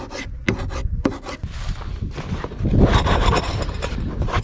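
A knife chopping chili on a plastic cutting board: three sharp taps about half a second apart. Then rustling and scraping as hands rummage in a fabric bag, with a few clicks near the end.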